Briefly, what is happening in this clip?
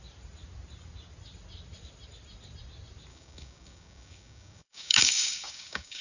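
Dry dead sticks snapped by hand for firewood.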